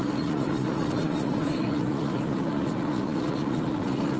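Car driving at motorway speed, heard from inside the cabin: steady road, tyre and engine noise with a constant humming note running under it.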